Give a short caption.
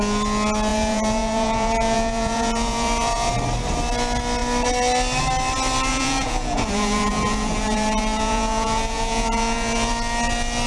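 Race car engine heard from inside the stripped cockpit under hard acceleration, its revs climbing slowly and evenly through long pulls.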